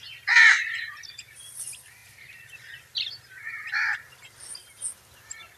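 Birds calling: one loud harsh call about half a second in, a softer one around four seconds, and faint short chirps between.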